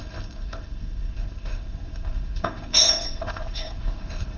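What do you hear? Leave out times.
Steel crowbars clinking and scraping against a railway coach bogie's axle box and spring fittings, with light ticks throughout.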